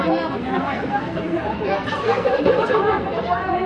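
Many people talking at once: a steady hubbub of overlapping, indistinct voices.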